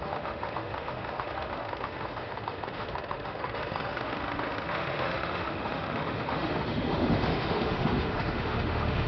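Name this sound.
engine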